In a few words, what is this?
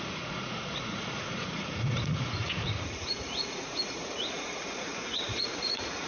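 bird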